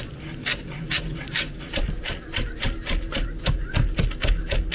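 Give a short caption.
Hand food preparation in a kitchen.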